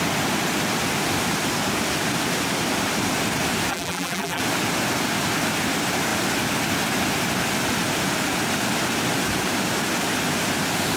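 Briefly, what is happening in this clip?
River water pouring over a low weir in a wide cascade: a steady, unbroken rush of falling water.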